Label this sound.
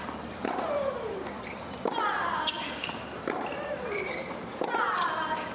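tennis rally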